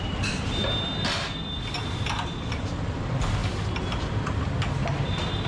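Glasses and steel utensils clinking as crushed ice is dropped into glasses and a ladle is worked in a steel pot. There are several sharp clinks and a couple of brief ringing notes over a steady low rumble.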